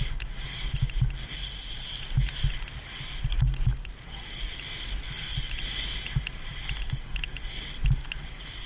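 Skis sliding and hissing through fresh powder snow, with a few dull thumps, the loudest a little under three and a half seconds in.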